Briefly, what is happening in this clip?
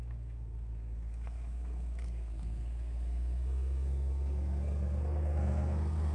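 Chevrolet Corvette Stingray (C8) 6.2-litre V8 at low speed.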